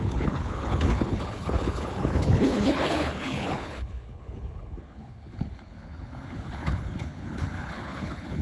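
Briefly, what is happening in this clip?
Jeep Cherokee Trailhawk's engine revving in uneven surges as it climbs a rocky obstacle, with scattered knocks.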